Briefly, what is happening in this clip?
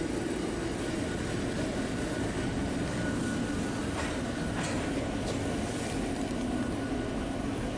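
Freight train of tank cars rolling past.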